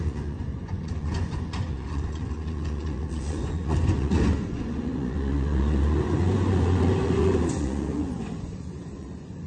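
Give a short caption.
McNeilus ZR automated side-loader garbage truck with its diesel engine running.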